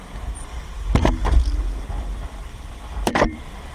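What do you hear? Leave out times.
Low wind rumble on an action camera's microphone as a skier leaves a chairlift, with two sharp double clacks of ski gear.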